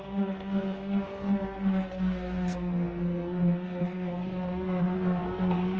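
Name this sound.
car engine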